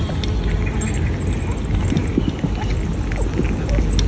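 Puppies eating raw mince from a stainless steel feeding saucer: faint, irregular wet chewing and smacking with small ticks.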